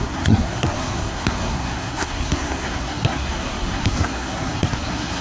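A football being kicked in quick short passes back and forth: a string of sharp kicks, roughly one a second, over a faint outdoor background.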